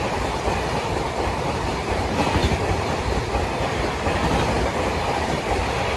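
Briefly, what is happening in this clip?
Express train of red-and-grey LHB passenger coaches passing a station platform at speed: a loud rush of wheel and air noise with a dense clatter of wheels over the rail joints.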